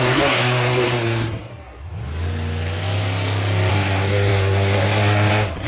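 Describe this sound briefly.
Monster truck engine revving hard in long bursts.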